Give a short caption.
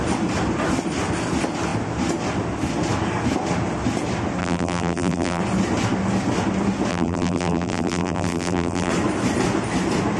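Huali printer slotter die-cutting machine for corrugated board running at speed, its rollers and feed mechanism making a loud, steady mechanical clatter with a fast, even clacking rhythm as cardboard sheets feed through.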